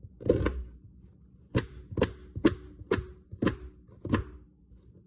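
Kitchen knife chopping an onion on a cutting board: about seven sharp strokes, roughly two a second, that stop shortly before the end.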